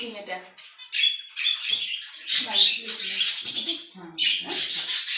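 A high-pitched voice in short phrases without clear words, with a brief rustle of cloth about a second in.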